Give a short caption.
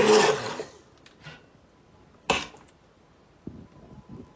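Stick blender running steadily in raw soap batter, blending it to trace.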